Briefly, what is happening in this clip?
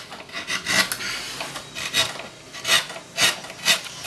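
Hand carving tool cutting into a woodcut block.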